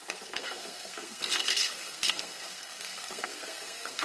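Sliced shallots, green chillies, ginger and garlic sizzling in coconut oil in a clay pot as a spoon stirs them: a steady sizzle with a few short scrapes of the spoon against the pot.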